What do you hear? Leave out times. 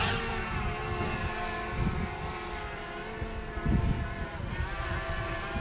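DJI Mavic Mini quadcopter taking off.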